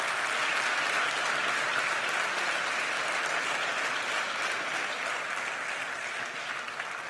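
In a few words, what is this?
applause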